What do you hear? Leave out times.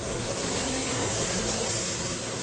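A torrent of floodwater rushing, as from a dam spillway in heavy discharge.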